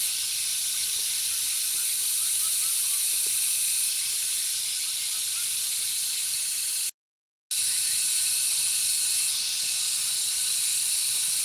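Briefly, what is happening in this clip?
Steady high-pitched insect chorus.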